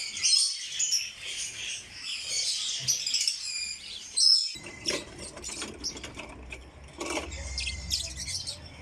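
Many small caged birds chirping and chattering densely together. Just before halfway it cuts off abruptly, and sparser chirps follow over a low rumble.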